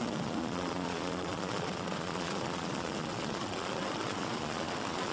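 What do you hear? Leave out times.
Crate Sportsman dirt-track race car's V8 engine heard from inside the cockpit at racing speed. It runs loud and steady.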